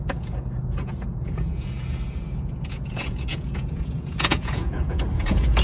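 Small clicks and taps of a lip gloss tube and applicator wand being handled, with a sharper pair of clicks a little before the last second and a half and a low bump near the end, over the steady low hum of a car interior.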